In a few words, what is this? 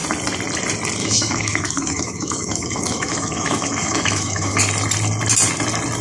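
rooster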